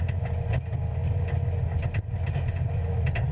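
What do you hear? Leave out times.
Bobcat skid steer's diesel engine running hard, heard from inside its open cage cab while it pushes snow. Its low note shifts up and down a few times as the load changes, with scattered clicks and rattles over it.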